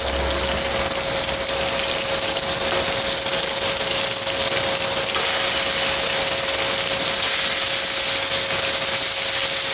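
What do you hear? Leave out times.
Hamburger patties and bacon sizzling on the hot steel of a Blackstone flat-top griddle: a steady frying hiss.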